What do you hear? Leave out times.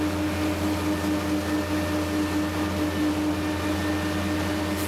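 Menck M260 cable dragline's engine and drive running steadily under load, heard inside the operator's cab as a low hum with a steady whine. The whine shifts in pitch a few times as the bucket is hoisted and swung to dump.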